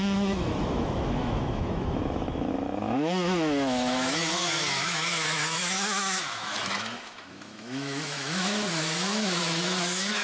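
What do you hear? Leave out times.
Small motorcycle engines revving hard, a high buzz whose pitch keeps rising and falling as the throttle is opened and shut.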